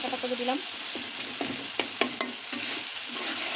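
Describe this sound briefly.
Tomato and spice paste sizzling as it fries in a wok, stirred and scraped with a metal spatula, with a few sharp clicks of the spatula against the pan.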